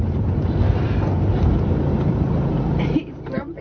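Motorhome engine and road noise heard inside the cab, a steady low drone that cuts off about three seconds in as the vehicle comes to a stop.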